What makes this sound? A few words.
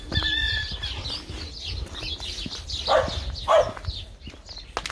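footsteps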